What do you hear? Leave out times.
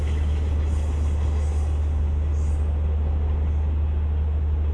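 Indian Pacific train's diesel engines idling with a steady low hum.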